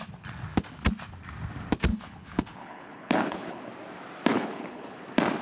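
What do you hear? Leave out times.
Aerial fireworks fired in a volley from a ground launch rack.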